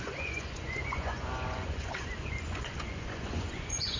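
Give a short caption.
Lakeside ambience.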